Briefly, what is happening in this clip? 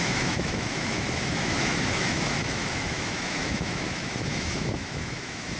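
Seawater rushing and breaking in white water along a cruise ship's hull as the ship pushes through a choppy sea, with strong wind buffeting the microphone. It is a steady, loud rush throughout.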